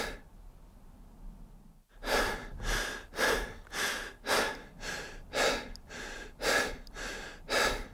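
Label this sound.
breathing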